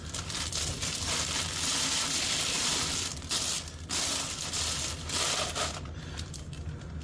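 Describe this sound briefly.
Plastic wrapping crinkling and rustling in repeated surges as a bass guitar is pulled out of its bag and box, with packing paper rustling along with it.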